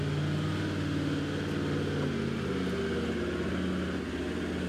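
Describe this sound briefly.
Engines of 79 series LandCruiser 4WD utes working through deep mud ruts, revving with the pitch rising and falling as the throttle comes on and off.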